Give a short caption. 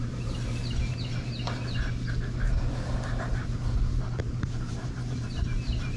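Dog panting.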